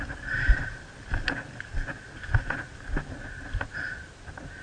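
Irregular knocks, clicks and rustles of a mountain bike moving over a dry, leaf-strewn dirt trail, over a steady high-pitched drone.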